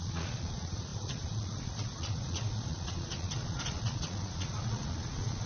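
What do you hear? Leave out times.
Steady high-pitched insect chorus, unbroken throughout, with scattered faint clicks and a low rumble underneath.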